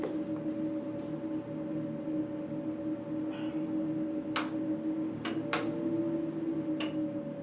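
Fume hood exhaust blower running with a steady droning hum. A few sharp clicks and taps sound over it, the clearest about four and a half and five and a half seconds in.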